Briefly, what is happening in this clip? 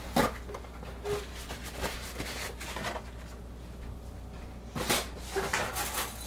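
Plastic pitchers and utensils knocking and clattering while soap batter is poured and worked in a wooden loaf mold.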